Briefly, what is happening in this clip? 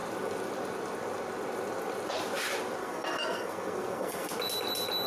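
Oil sizzling steadily in a frying pan of stir-fried noodles, with a few light knocks and taps against the pan as the food is pushed aside and two eggs are cracked in.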